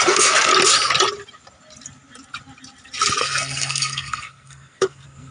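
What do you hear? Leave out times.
Single-cylinder diesel engine of a shallow-tubewell irrigation pump running with a rapid, even knocking.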